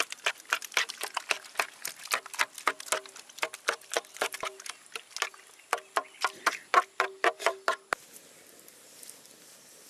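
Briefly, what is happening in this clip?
A utensil beating an egg mixture in a metal bowl.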